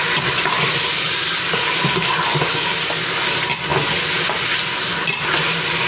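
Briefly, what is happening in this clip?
Pieces of lamb frying and sizzling in oil with onions in a stainless steel pot. A metal spoon stirs them, scraping and clicking against the pot again and again.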